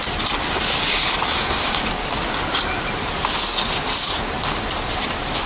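Paper rustling and sliding as a tag and paper pieces are handled and pulled from a pocket on a junk journal page, with a few light clicks and a louder rustle about three and a half seconds in, over steady background noise.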